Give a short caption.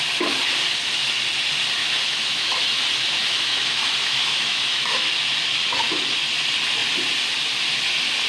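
Chicken and leafy greens sizzling steadily as they are stir-fried in a steel wok, a metal spatula scraping and knocking against the wok now and then.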